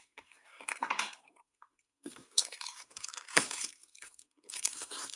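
Clear plastic shrink wrap being torn open and peeled off a sealed trading-card box, crinkling and tearing in irregular bursts.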